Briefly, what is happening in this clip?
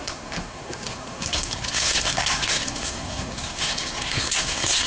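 The foil wrapper of a 2018 Chronicles Baseball card pack being torn open and crinkled by hand. A couple of light clicks of cards being handled come first.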